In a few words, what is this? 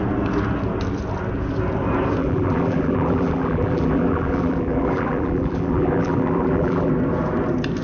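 footsteps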